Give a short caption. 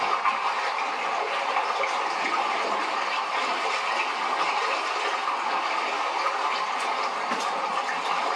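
Steady rushing, bubbling water sound, the audio of a goldfish aquarium video playing on a TV.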